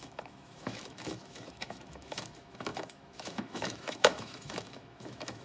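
Handling noise: irregular light clicks and taps, the sharpest about four seconds in.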